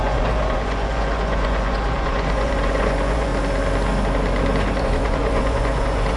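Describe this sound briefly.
Compact track loader's diesel engine running steadily with a deep rumble as the machine works with its grapple.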